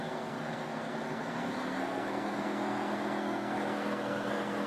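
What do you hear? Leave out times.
GMC CCKW truck's straight-six engine idling steadily.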